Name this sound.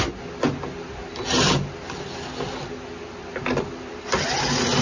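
power drill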